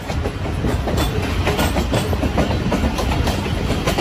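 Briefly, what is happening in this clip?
Passenger train running on the rails: a steady rumble with dense rattling and sharp clicks of wheels passing over rail joints.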